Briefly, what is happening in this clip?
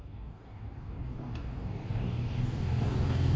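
City street traffic noise.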